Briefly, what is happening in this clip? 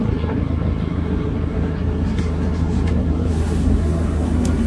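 Angels Flight cable-hauled funicular car running along its inclined rails, heard from inside the wooden car as a steady low drone with a constant hum. Passengers talk faintly underneath.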